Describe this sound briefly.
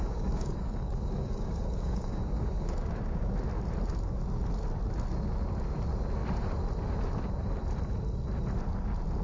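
Wind buffeting the microphone of a bike-mounted camera on a downhill road descent: a loud, steady low rumble mixed with tyre and road noise, with a few small ticks from road vibration.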